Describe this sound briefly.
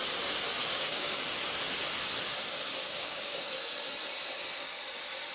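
Cutting torch hissing steadily as it cuts through steel pipe along a template.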